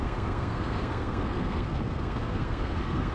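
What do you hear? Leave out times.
Royal Enfield motorcycle riding on the road.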